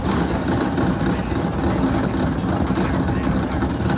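Shopping cart rolling across a hard store floor, its wheels and wire basket rattling steadily, picked up close by a phone resting on the cart.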